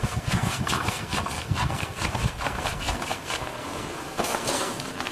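A tarp crackling and rustling in rapid clicks as it is handled over a horse's back, then a louder swish about four seconds in as it is pulled off.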